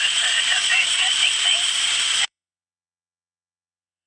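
A ham operator's voice received on 80 metres through an amplified crystal set with a beat frequency oscillator. It sounds thin and narrow over hiss, and cuts off abruptly about two and a half seconds in.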